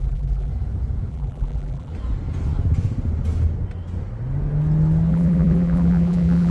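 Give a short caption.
Volkswagen Taigun GT's 1.5 TSI turbocharged four-cylinder petrol engine with stock exhaust, heard from inside the cabin while driving, over steady road noise.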